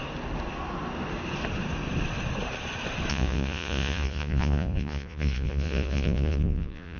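Wind buffeting the microphone over the rumble of a mountain bike rolling along a dirt trail. A high hiss runs through the first half. From about four and a half seconds in come many short rattling knocks as the bike goes over rougher ground.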